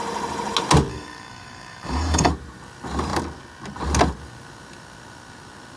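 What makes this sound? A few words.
VCR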